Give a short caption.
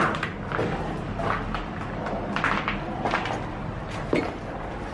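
Irregular knocks and clicks, scattered through the stretch.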